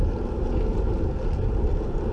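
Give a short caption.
Wind buffeting the handlebar camera's microphone, with tyre noise, as a recumbent trike rolls along a paved path. The rumble is steady.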